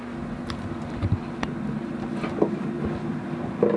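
A steady mechanical hum with a handful of short metallic knocks and clicks from a wrench working on the seacock skin fittings inside the hull.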